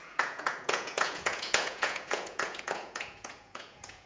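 A few people clapping their hands: sharp, separate claps a little under five a second, which thin out and stop near the end.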